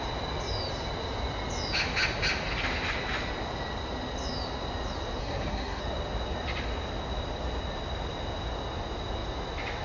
Kinmen National Park, Taiwan - In the woods
In the woods, Birds singing, Sound of insects, Wind
Zoom H2n MS +XY